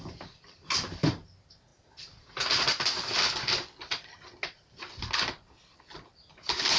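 Brown paper shopping bag rustling and crinkling in several bursts as it is handled and rummaged through, with one sharp knock about one and a half seconds in.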